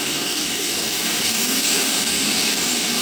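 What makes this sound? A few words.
hydraulic pump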